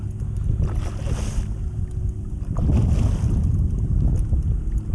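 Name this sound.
wind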